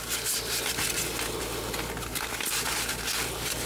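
Fabric rustling, scuffs and small clicks as a plastic Thermacell repeller is pushed and worked into its nylon holster.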